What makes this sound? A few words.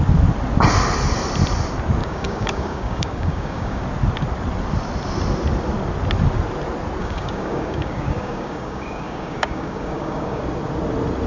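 jet airliner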